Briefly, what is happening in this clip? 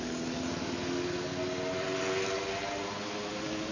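Yamaha SR single-cylinder motorcycles riding off.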